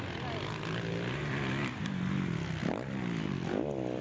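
Several motocross dirt-bike engines revving through a turn, their overlapping notes climbing and dropping as throttles open and close, with a couple of sharp pitch swings in the second half.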